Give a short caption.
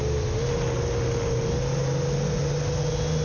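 Small remote-control aircraft's electric motor and propeller heard from on board, a steady hum whose pitch wavers up and down with the throttle, over wind rushing on the microphone.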